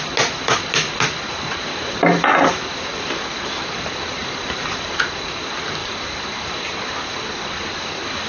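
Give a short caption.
Bamboo stick tapping on the copper windings of an electric motor stator, pressing the coil ends into shape.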